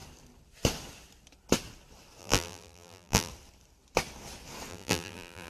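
Sharp knocks or blows repeated at an even pace, a little faster than one a second, eight in the stretch, the first the loudest.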